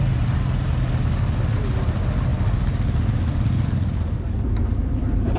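Off-road vehicle engine running steadily with a deep rumble, mixed with a haze of wind and driving noise, and a short knock near the end.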